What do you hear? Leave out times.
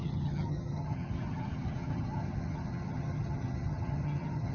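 Vishal 435 combine harvester running as it cuts mustard: a steady engine and threshing drone.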